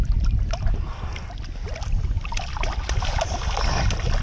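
Water splashing in quick, irregular splashes as a trapped fish thrashes inside a bamboo polo fish trap held down in shallow pond water, the splashes coming thicker in the second half, over a steady low rumble.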